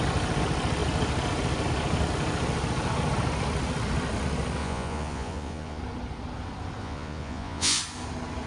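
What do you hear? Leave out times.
Freightliner Cascadia semi truck's diesel engine idling steadily, heard close up from the engine bay and chassis.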